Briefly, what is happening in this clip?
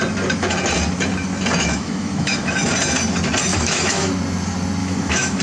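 Komatsu PC200 hydraulic excavator's diesel engine running steadily under load while it digs, with frequent short clinks and scrapes of the steel bucket against stones and gravel.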